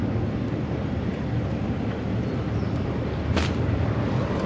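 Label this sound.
ambience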